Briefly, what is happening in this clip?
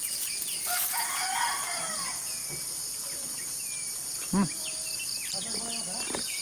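Countryside ambience: a steady high-pitched insect drone with chickens and a rooster in the background and scattered bird chirps.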